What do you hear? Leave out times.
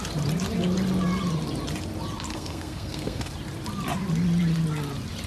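Cats eating raw fish from a metal tray.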